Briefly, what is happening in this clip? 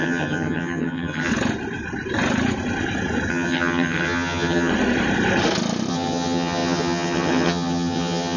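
Massey Ferguson 241 DI tractor's three-cylinder diesel engine running with a large horn loudspeaker fitted over its exhaust silencer, so the exhaust note blares out through the horn.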